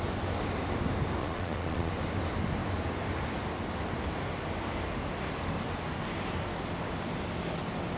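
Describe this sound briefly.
Steady hum of city road traffic, heard from high above, with no single vehicle standing out.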